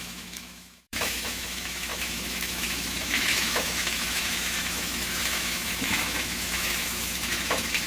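Two steaks sizzling in a hot grill pan: a steady frying hiss, with a few light clicks of metal tongs against the meat and pan. The sound drops out briefly about half a second in.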